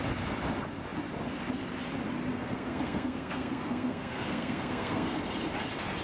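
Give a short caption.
Electric locomotive hauling a long container freight train past at close range: a steady heavy rumble with the wagon wheels clattering over the rail joints.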